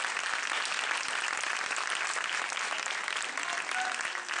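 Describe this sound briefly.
Audience applauding.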